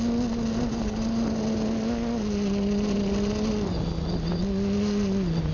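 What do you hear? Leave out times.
FPV quadcopter's electric motors and propellers buzzing, recorded from the onboard GoPro.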